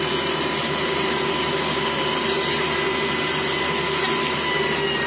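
Excavator's diesel engine running steadily at close range, with a steady whine over the low engine hum.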